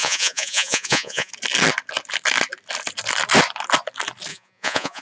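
Foil wrapper of a football trading card pack being torn open and crinkled by hand. It is a loud crackle, with the loudest rips about two seconds in and again about three and a half seconds in.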